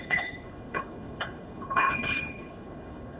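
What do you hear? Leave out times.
Glass tumblers and stemmed glasses clinking against each other as they are handled in a wooden drawer.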